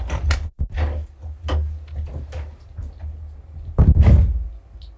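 A series of knocks and clicks, then a heavier thump about four seconds in.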